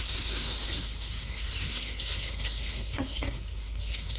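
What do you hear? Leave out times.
Dry poppy stalks and seed heads rustling and crackling as they are handled, with scattered clicks.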